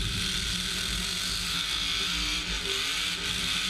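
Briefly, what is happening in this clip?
Half-ton pickup derby truck's engine running through open exhaust pipes that stick up through the hood, heard from inside the stripped cab. Its pitch rises and falls as it revs.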